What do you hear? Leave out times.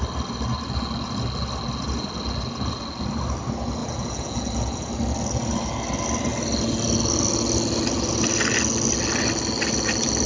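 Homemade pulse motor running, its rotor spinning past pulsed drive coils: a steady low hum under thin, high whining tones.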